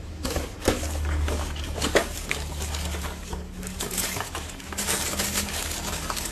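Cardboard and paper packaging being handled and opened: rustling and crinkling with scattered light clicks and knocks, thickening into a denser crinkle about four and a half seconds in.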